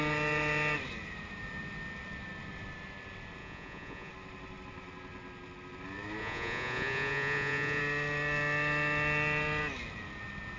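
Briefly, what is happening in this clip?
Small 50cc moped scooter engine heard from the rider's seat, throttled on and off. It runs at a steady high drone.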